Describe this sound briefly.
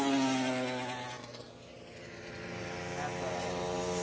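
Racing motorcycles passing one after another at speed.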